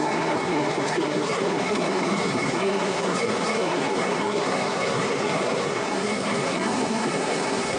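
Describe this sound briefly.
Ploeger AR-4BX self-propelled potato harvester running while lifting potatoes: a steady mechanical din of its engine and conveyor webs, with a few faint steady whining tones.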